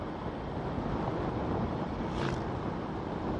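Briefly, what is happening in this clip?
Steady rush of wind over a Garmin VIRB action camera's microphone while coasting downhill at about 35 mph.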